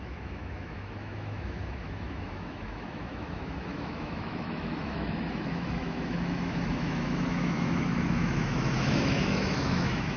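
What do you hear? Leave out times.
Fire engine engines running steadily.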